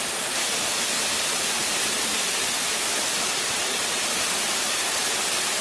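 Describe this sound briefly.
Small waterfall spilling down a rock face, an even, unbroken rush of splashing water.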